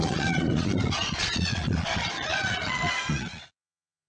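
A flock of chickens calling and clucking behind a hedge, over a loud low rumble on the microphone; it all cuts off abruptly near the end.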